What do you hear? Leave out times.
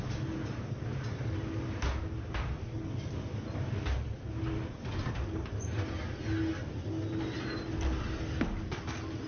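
Ghost-train ride car running along its track: a steady rumble with scattered clicks and knocks, and a humming tone that cuts in and out throughout.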